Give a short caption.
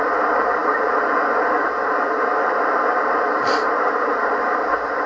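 Steady shortwave static from the Yaesu FT-710 transceiver's speaker in USB mode, an even hiss limited to the narrow voice passband with no clear signal in it.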